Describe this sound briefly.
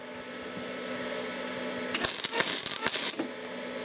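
MIG welder running at a high setting off a portable lithium battery power station.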